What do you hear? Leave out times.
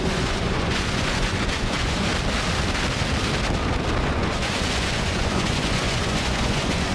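Loud, steady wind rush buffeting the microphone of a sport motorcycle at high speed, with the engine's drone underneath, its pitch drifting slowly up and down.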